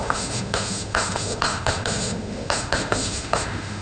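Chalk writing on a chalkboard: about a dozen short, irregular taps and scratches as letters are written.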